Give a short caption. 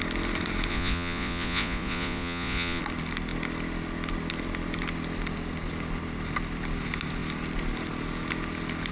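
Honda CRF250X dirt bike engine running under way on a gravel track, heard from the bike itself with wind rumble on the microphone.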